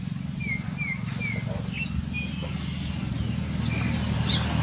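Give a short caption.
A motor engine running steadily.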